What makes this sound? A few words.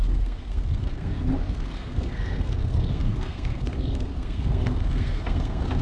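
wind noise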